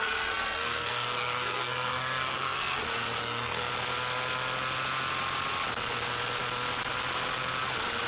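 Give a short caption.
Honda CBR250RR's 250 cc inline-four engine running at high revs under racing load, heard from on board the bike. Its high pitch holds steady but dips and steps up and down a few times, over a constant rushing noise.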